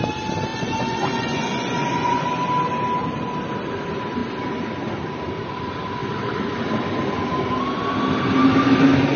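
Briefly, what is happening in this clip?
PESA Elf EN63a electric multiple unit moving along the platform, the whine of its traction equipment rising slowly in pitch.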